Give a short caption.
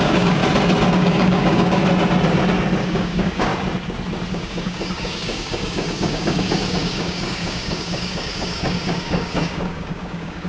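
Case steam traction engine venting steam.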